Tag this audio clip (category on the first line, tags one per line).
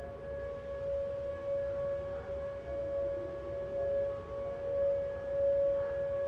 Sound effects > Other mechanisms, engines, machines
city
disaster
drill
siren
test
tornado
warning